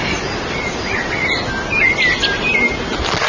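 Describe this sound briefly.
Small birds chirping in the background.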